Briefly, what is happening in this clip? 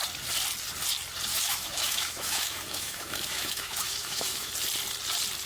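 Boiled eggs frying in hot oil in a pan: a steady sizzle full of quick spattering pops.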